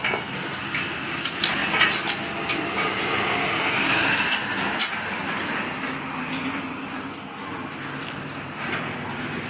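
Irregular metal clinks and rattles, the loudest about one to two seconds in, over steady barn noise: cattle shifting in steel headlock stanchions and a hand-held tissue sampling applicator being worked at a cow's ear.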